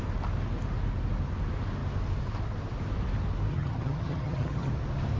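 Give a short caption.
Boat engines running, with wind noise on the microphone.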